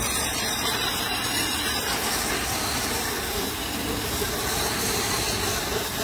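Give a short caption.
Pressure washer jet spraying onto the metal back doors of a truck's box trailer, rinsing off the foam: a steady hiss of water.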